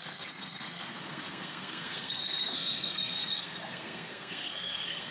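Two long, high, steady whistled notes, the second a little lower, then a shorter, fainter one near the end.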